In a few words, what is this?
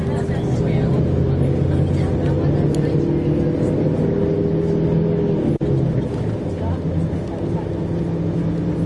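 bus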